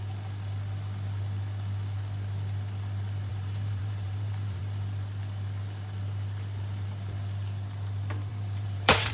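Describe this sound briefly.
Sambal chili paste cooking in a wok over a gas flame, spitting with scattered sharp pops.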